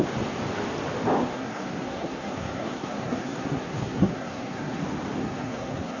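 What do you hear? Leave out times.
Thunderstorm: a steady roar of heavy rain and wind, with a few brief louder moments.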